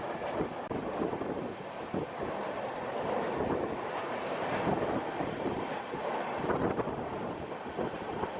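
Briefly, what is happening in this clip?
Passenger train running at speed, heard from the open coach door: wheels clacking over the rails with a steady rush of wind and running noise.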